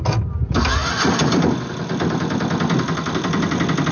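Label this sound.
auto-rickshaw engine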